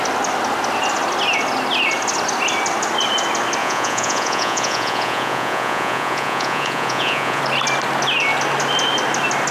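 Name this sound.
bird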